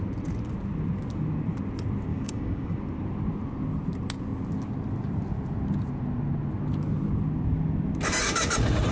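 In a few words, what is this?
motorcycle engine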